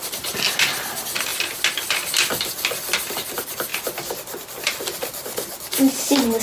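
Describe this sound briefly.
Coloured pencil scratching faintly on sketchbook paper in quick, short shading strokes.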